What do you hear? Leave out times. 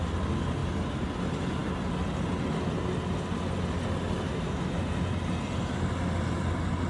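Kubota DC-105X rice combine harvester running steadily under load, its diesel engine droning with a steady high whine from the working machinery.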